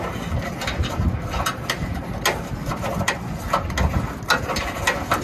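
Irregular light clicks and taps of hands working wires at the license-plate light housing in a 1964 Impala's chrome rear bumper, over a steady low rumble.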